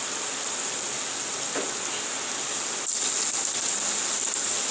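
Hot refined oil sizzling steadily in a kadhai as jackfruit pakora batter is dropped in to deep-fry. About three seconds in, a fresh dollop hits the oil and louder crackling and popping follows.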